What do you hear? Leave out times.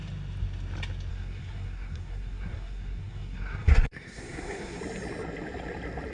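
Boat engine humming steadily.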